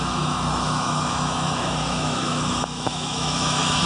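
A motor running steadily, a low hum with an even pulse, with two short clicks about three seconds in.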